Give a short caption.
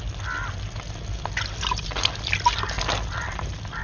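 Water pouring and splashing in scattered short strokes as shelled crabs are rinsed clean by hand.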